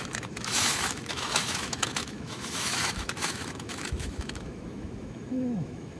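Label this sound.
pebbles in sieve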